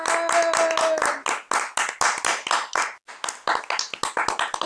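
Hand clapping by a few people, quick and irregular, about five claps a second with a short pause in the middle. A held pitched note sounds over the claps for about the first second.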